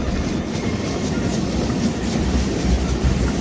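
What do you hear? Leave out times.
Automatic tunnel car wash heard from inside the car's cabin: cloth wash curtains, brushes and water spray working over the body and windshield, making a steady heavy rumble with faint repeated slapping.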